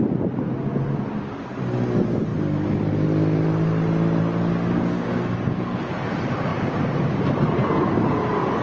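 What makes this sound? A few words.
traffic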